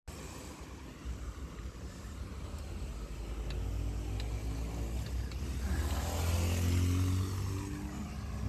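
Wind rumbling on the microphone of a handlebar-mounted camera as a bicycle rides along a street, growing louder, with a motor vehicle's engine passing about five and a half to seven and a half seconds in. The sound cuts in suddenly from silence just after the start.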